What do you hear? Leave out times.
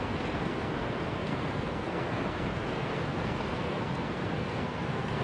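Niagara's Horseshoe Falls: a huge volume of water plunging into the basin below, heard as a loud, steady rush with no breaks.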